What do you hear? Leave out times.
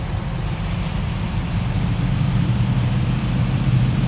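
Highway traffic passing on a wet road.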